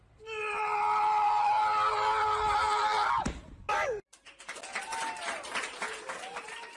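A loud, long yell held for about three seconds that drops sharply in pitch and breaks off, followed by a short falling cry and then noisier, excited voices.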